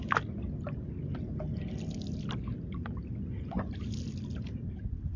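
Kayak paddle strokes: water dripping and trickling off the paddle blades with light, scattered splashes over a steady low rumble.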